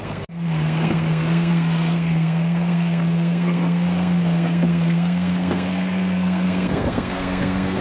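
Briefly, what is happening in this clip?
Outboard motor of a wooden river longboat running steadily under way, over the rush of river water and wind on the microphone.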